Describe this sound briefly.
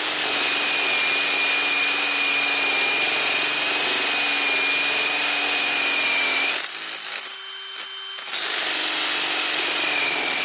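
Ryobi One+ brushless hammer drill hammer-drilling into a concrete block with a masonry bit, the motor running steadily under load.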